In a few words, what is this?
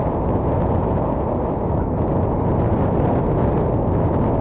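wind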